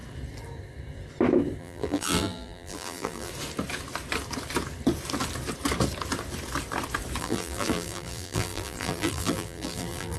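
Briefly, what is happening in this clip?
Wire whisk stirring flour and water into batter in a stainless steel bowl.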